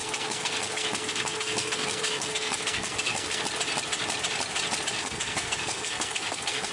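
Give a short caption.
SUNHOPE 518TH paper-bag flat handle making unit running: a steady mechanical clatter with rapid, even ticking and a faint steady hum, growing a little louder as it goes.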